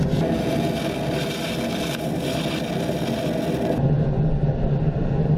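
MIG welder arc crackling steadily for about four seconds, then cutting off and giving way to the steady low drone of the diesel-fired melting furnace's burner.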